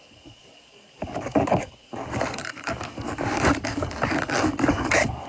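Takeout food container scraping, rustling and knocking on the table as food is scooped from it, starting about half a second in with many sharp clicks.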